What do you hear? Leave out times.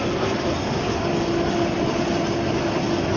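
Gear hobbing machine running and cutting teeth into a worm wheel: a steady, unchanging machine noise with a constant low tone.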